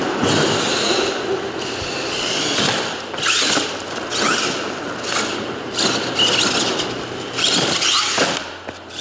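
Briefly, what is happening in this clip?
Radio-controlled scale monster truck's electric motor and drivetrain whining in repeated throttle bursts, the pitch rising and falling, with its tyres churning the dirt.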